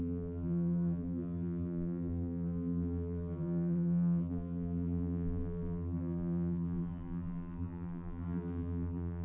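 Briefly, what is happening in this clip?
Modified Toyota Supra's turbocharged straight-six with a catless downpipe and a single-exit titanium cat-back exhaust, heard from inside the cabin while driving. The exhaust drone is loud and steady, and several times the pitch climbs under acceleration and drops back sharply at an upshift.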